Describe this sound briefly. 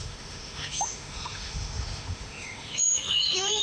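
Lovebirds chirping.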